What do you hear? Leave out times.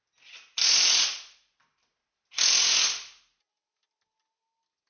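Cordless impact wrench hammering the wheel bolts tight on a car's rear wheel.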